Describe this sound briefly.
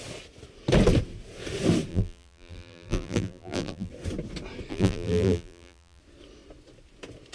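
Fishing gear being handled: rods, reels and hard cases clattering, knocking and rattling, with scrapes.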